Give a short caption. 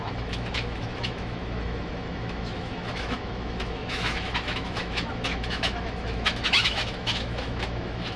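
Long latex modelling balloons squeaking and rubbing against each other in fits as they are twisted together into a balloon hat.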